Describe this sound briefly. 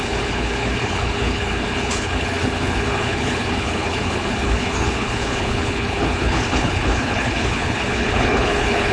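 Seoul Metro 2000-series electric train running on Line 2: a steady low rumble of wheels on track with a faint hum.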